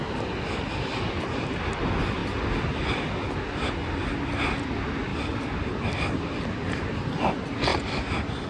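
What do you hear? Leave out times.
Steady outdoor street ambience with the wash of passing road traffic.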